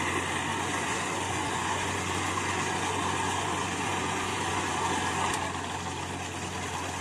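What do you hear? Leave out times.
Boat engine idling steadily, a constant low hum under a wash of engine and sea noise.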